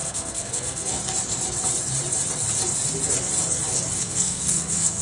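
Cured epoxy resin on a ceramic tile being hand-sanded with a small piece of sandpaper in quick back-and-forth strokes, a steady scratchy hiss. The sanding roughens the resin so acrylic paint will grip it.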